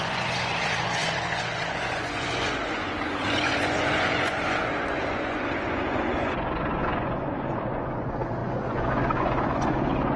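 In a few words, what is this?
airplane engine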